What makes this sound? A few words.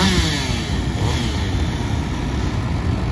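chainsaw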